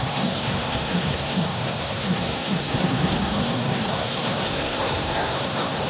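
Pork belly sizzling on a perforated grill plate over a live fire: a steady hiss with a faint pop now and then.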